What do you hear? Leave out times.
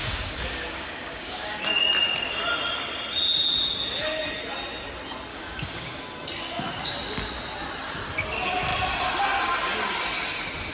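Indoor volleyball rally in an echoing gym: players shouting calls.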